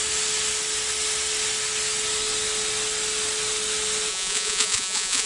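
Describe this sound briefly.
Wagner portable electric HVLP paint sprayer running and spraying a fine mist: a steady rush of air with a steady whine from its motor.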